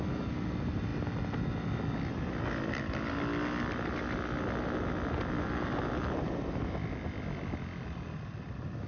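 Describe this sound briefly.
Dirt bike engines riding along, their pitch rising and falling again and again as the throttle is worked.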